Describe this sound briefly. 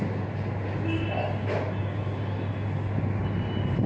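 Steady outdoor background noise: a low hum under a broad rush of air and distant sound.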